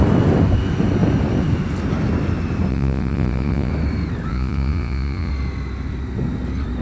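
Triumph Street Triple's three-cylinder engine running steadily on the move, mixed with wind rush on the camera microphone. A faint high whine slowly falls in pitch, dipping briefly about four seconds in.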